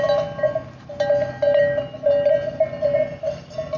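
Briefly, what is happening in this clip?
A cow's neck bell clanking over and over as the animal moves. Four loud bursts of passing road traffic cut across it.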